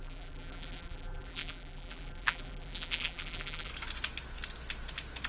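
Typing on a computer keyboard: a few scattered key clicks, then a quick run of keystrokes from about two and a half seconds in.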